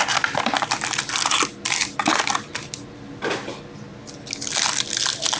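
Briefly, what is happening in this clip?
Hockey card pack wrappers crinkling and tearing open, with cardboard box rustling, as a box of Upper Deck SPx cards is opened; the crackling comes in irregular bursts with short pauses between.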